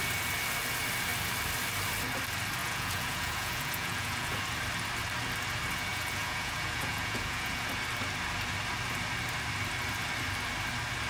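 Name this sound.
frying pan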